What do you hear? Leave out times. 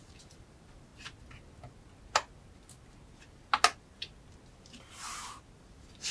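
Kitchen knife blade cutting through test material: sparse clicks and taps of the blade and material on the work surface, with a few short slicing swishes.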